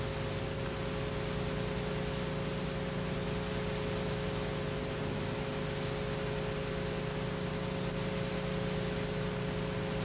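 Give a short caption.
Steady hiss with a faint hum of several steady tones underneath, the background noise of an old analog video recording; no other sound stands out.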